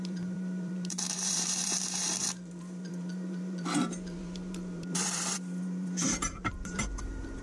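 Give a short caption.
EENOUR MIG120L 100 V gasless flux-core semi-automatic welder laying several short tack welds: about five separate bursts of arc noise.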